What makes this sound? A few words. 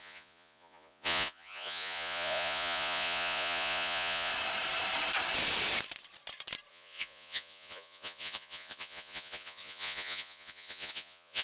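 grinder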